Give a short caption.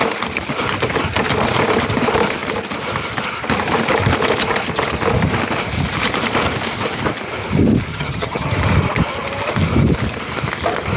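Mountain bike descending over dry leaf litter and loose rocks: tyres crunching and a steady clatter of chain and frame rattle over the bumps.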